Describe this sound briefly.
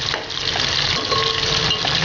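Sliced onions frying in hot oil in a metal pot, sizzling steadily, with a steel spoon scraping and clicking against the pot as they are stirred.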